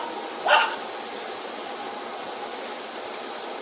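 Food sizzling steadily on a hot gas barbecue grill while roasted red peppers are lifted off with tongs, with two brief, sharp sounds in the first second.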